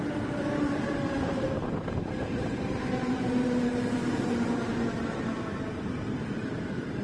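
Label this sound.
electric train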